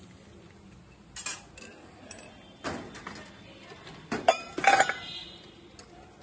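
Glass soda bottles clinking and knocking together in a cooler box. A soft clatter about two and a half seconds in, then a quick run of sharp, ringing glass clinks about a second later.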